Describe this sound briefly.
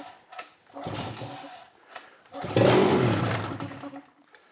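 1975 Mercury 20 hp two-cylinder outboard being pull-started with the choke out after a carburetor rebuild.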